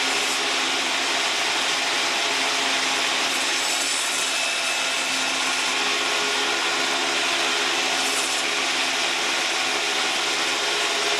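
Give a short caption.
Table saw running steadily with a single blade set about half an inch high, cutting a dado into a wood block in repeated passes, with a vacuum cleaner running alongside it.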